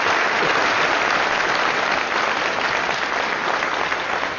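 Large audience applauding, thinning out toward the end.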